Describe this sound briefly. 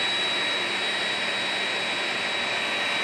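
Handheld hair dryer running steadily.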